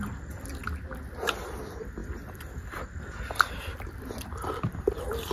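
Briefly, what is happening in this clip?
Close-up eating sounds of chicken curry and rice eaten by hand: chewing with scattered wet clicks and smacks.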